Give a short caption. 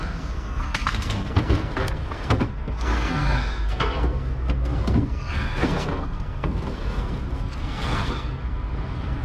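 Scrap being unloaded off a tipped cage trailer, including a washing-machine cabinet: repeated metal clanks, knocks and scrapes over a steady low rumble.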